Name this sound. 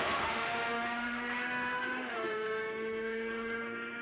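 race car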